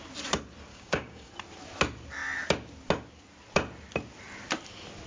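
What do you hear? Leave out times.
Large butcher's knife chopping goat meat on a wooden chopping block.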